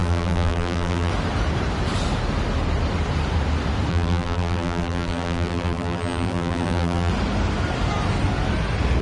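Steady road traffic on a busy multi-lane road: buses and cars passing, a continuous deep rumble with tyre and engine noise.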